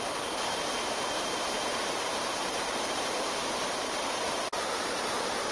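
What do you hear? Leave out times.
Steady, loud rush of a tall waterfall and its rocky cascades pouring onto rocks.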